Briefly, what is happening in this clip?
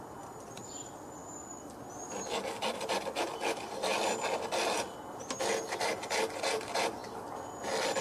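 Engine valve being hand-lapped into its seat in a Briggs & Stratton cylinder block with grinding compound.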